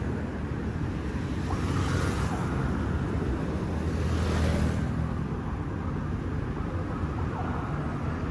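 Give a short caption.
Road traffic: the steady rumble of car engines and tyres.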